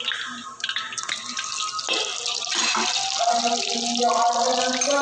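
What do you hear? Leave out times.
Oil sizzling and crackling around a battered fritter deep-frying in a wok.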